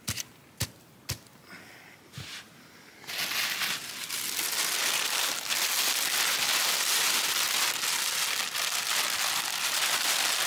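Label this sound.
plastic bag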